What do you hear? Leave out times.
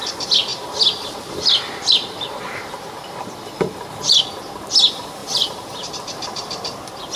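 Small birds calling at a pool.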